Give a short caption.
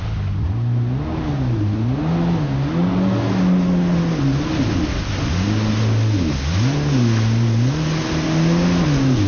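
Jet ski engine revving up and down over and over as the throttle is opened and eased through turns.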